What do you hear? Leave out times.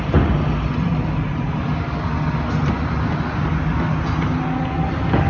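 Crane's engine running steadily as it lifts a skid steer, with a few sharp light knocks scattered through.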